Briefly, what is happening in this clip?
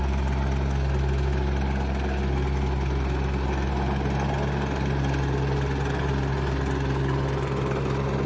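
A vibratory plate compactor's small engine running steadily as the vibrating plate compacts a layer of backfill soil.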